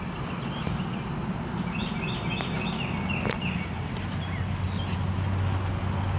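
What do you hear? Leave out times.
Birds chirping over a steady low background hum.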